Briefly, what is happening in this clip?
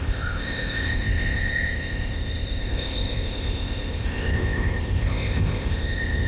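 Train crossing a steel truss railway bridge.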